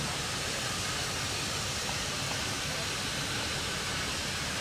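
Steady hiss of steam from standing steam locomotives, with a low rumble underneath.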